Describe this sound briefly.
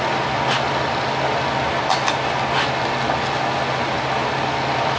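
Hands handling and fitting small foam model-airplane parts at the tail: scattered light clicks and rustles over a steady low hum.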